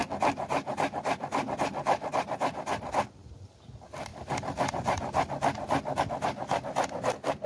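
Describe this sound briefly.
Food being grated on a flat stainless-steel hand grater.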